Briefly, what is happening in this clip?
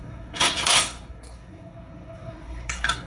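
Metal hand tools clinking and clattering against metal parts: irregular short clinks.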